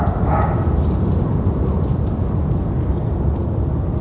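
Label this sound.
birds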